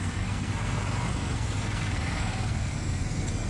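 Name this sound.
spoon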